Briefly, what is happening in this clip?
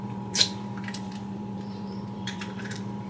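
Eggs being handled and knocked against a mixing bowl.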